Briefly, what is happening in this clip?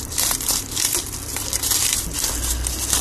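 Shipping packaging being torn open and crumpled by hand: irregular crinkling and tearing with a few sharp crackles.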